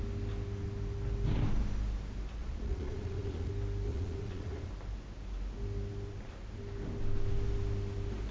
Quiet atmosphere of an old House, avenue Galliéni, Saint-Girons, France - Quiet atmosphere in a bathroom in an old house
Atmosphere in a bathroom of an old house, in 6 avenue Galliéni, St Girons, France. Clocks, neon, cars and doors...